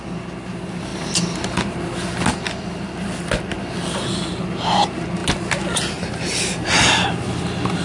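Handling noise from a DVD box set and its paper insert: a scattering of sharp clicks and short rustles over a steady low hum.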